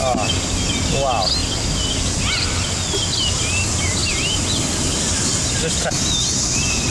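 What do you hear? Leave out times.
Outdoor ambience of many small birds chirping on and off throughout, over a steady high-pitched insect buzz, with a few faint single clicks.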